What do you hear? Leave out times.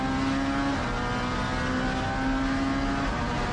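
Mitsubishi Lancer Evo X race car's turbocharged four-cylinder engine heard from inside the stripped cabin, pulling hard through the gears.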